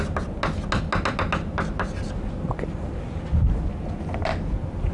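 Chalk writing on a blackboard: a quick run of light taps and scratches over the first two seconds or so, then fewer taps and a single sharper tap about four and a half seconds in.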